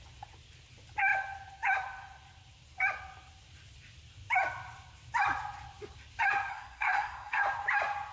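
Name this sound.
dog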